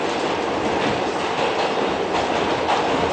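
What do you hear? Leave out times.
R68 subway car running on the rails, heard from inside the car: a steady rumble of wheels and running gear with irregular clicks as the wheels pass over rail joints.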